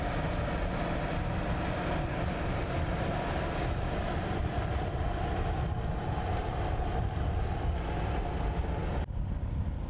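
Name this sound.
tractor engine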